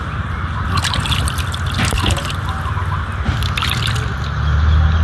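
Water dripping and trickling into a plastic basin as a baby monkey is washed by hand, in two short bouts of small splashes. A single sharp click about one and a half seconds in is the loudest sound.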